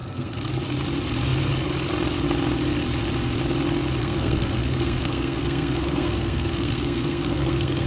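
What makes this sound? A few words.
sewing machine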